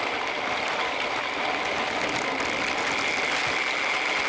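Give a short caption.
A road bike riding at speed, heard through a bike-mounted Cycliq camera.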